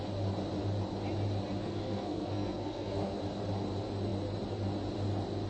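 PET strapping-band extrusion line running, a steady low machine hum and drone from its motors and roller drives.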